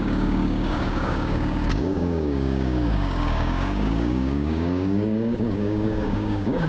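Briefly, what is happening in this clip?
Kawasaki Z H2's supercharged inline-four engine pulling away.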